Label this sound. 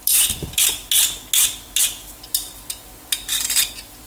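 carrot handling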